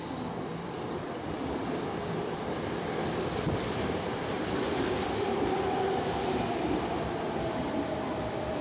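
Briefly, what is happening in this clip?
Electric commuter train pulling into a station on curved track.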